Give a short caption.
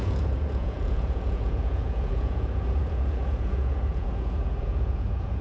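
Wind buffeting the microphone: a loud, steady low rumble that does not build or fade.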